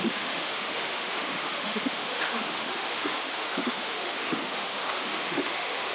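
Steady outdoor background noise, an even rushing hiss, with a few faint soft knocks.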